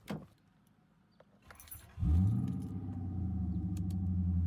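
A few clicks, then the Lexus LS400's 1UZ-FE V8 starts about two seconds in. It catches with a short flare of revs and settles into a steady fast idle on a cold start.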